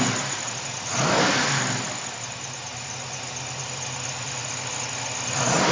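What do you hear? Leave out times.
350 cubic-inch small-block Chevrolet V8 with FiTech fuel injection and dual Dynomax mufflers idling.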